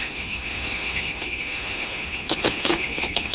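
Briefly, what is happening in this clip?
A flock of 8-day-old broiler chicks peeping together in a steady, high chorus.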